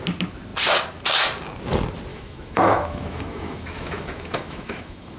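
Two short hisses of DeoxIT D5 aerosol contact cleaner sprayed onto the radio's scroll wheel parts, then a single sharp knock about two and a half seconds in. Light clicks of handling fill the rest.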